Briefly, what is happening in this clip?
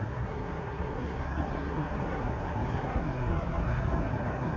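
Motor scooter riding through town traffic: steady engine and road noise mixed with wind on the action camera's microphone.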